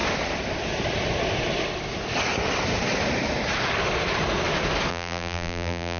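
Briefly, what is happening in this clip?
Ocean surf breaking and washing up a sandy beach.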